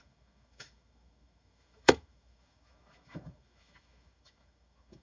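A few scattered sharp clicks and knocks, with one loud sharp click a little over one and a half seconds in and a duller knock about a second later.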